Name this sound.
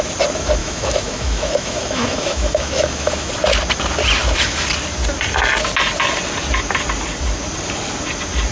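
handling noise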